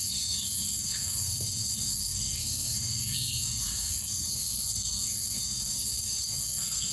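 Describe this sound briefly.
Steady high drone of insects.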